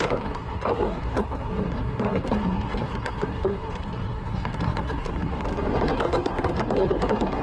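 Sharp knocks and clatter of fishing gear being handled in a small boat at sea, over a steady low rumble of wind on the microphone. Near the end comes a quicker run of rattling clicks.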